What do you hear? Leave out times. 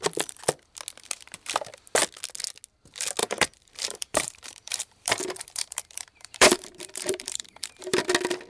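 Empty plastic soap bottles crackling and crunching as they are stomped and crushed under Bates buckle chukka police boots, in a quick run of bursts with a few sharper cracks.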